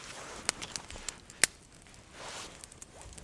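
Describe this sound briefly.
Pine log fire of split kindling on dead pine logs crackling.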